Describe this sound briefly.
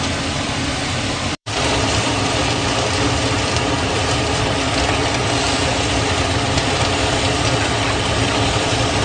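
Egg mixture for an omelette sizzling in a frying pan as it is stirred, with a few light clicks of a utensil against the pan.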